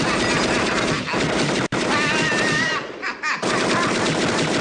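Tommy gun (Thompson submachine gun) firing one long rapid burst, broken by a split-second pause about two seconds in. A man cries out over the gunfire partway through.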